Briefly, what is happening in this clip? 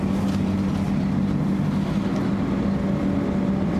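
Bus heard from inside the passenger saloon while under way: a steady, loud cooling-fan drone holding one pitch throughout, over engine and road noise.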